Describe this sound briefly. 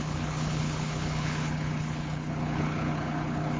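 Machinery runs steadily, a droning hum with a low pulse under a hiss.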